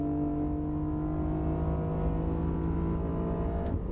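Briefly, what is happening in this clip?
BMW E46 M3 CSL's 3.2-litre straight-six at speed, heard from inside the cabin. The engine note climbs and falls as the driver works the throttle, with several sharp breaks in pitch at gear changes.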